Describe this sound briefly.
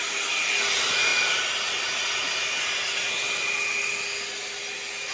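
Shop vac running steadily, its hose sucking up powdery dust and debris from the tops of lead-acid batteries.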